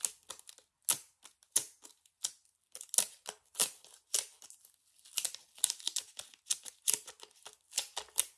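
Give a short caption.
Dust removal sticker dabbed again and again on an iPhone's rear camera glass, each press and lift giving quick, sharp little clicks and crackles. They come in dense runs.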